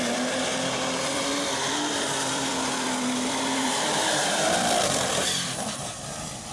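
Pulling tractor's engine running flat out under load while dragging a weight-transfer sled, a loud, steady note. The pitch rises briefly about four to five seconds in, then the sound falls away from about six seconds as the pull ends.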